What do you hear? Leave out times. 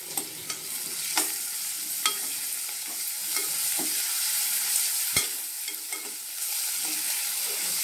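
Onions, green chillies and curry leaves frying in oil in a metal pressure cooker, a steady sizzle, while a steel spoon stirs them and clicks and scrapes against the pot many times.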